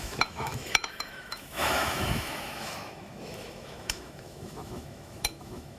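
Tea glasses, spoons and plates clinking at a breakfast table: scattered sharp clinks, with a louder rustling noise lasting about a second around two seconds in.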